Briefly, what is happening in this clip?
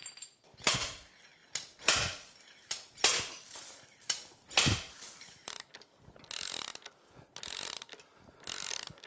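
Slide hammer yanking on a chain hooked around the seized bearing carrier of a MerCruiser Bravo 2 lower unit.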